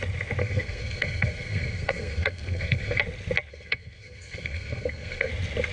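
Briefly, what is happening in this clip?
Double-bladed kayak paddle strokes with water splashing and slapping against the hull of a sit-on-top fishing kayak in choppy water, over a low wind rumble on the microphone.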